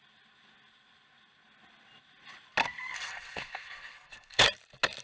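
Vehicle crash heard from an onboard camera: a sharp impact about two and a half seconds in with a brief ringing, then more knocks and scraping as it tumbles off the road. The loudest blow comes about two seconds later, a second one follows right after, and then the sound cuts out.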